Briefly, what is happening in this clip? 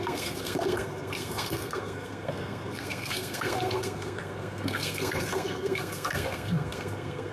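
Tap running into a bathroom sink, with frequent irregular splashes as a man rinses his face with water cupped in his hands.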